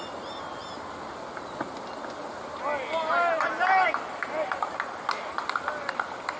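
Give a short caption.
Open-air ambience at a cricket ground with scattered faint calls.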